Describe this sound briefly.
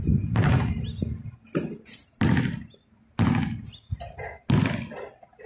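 Basketball bouncing on a concrete court.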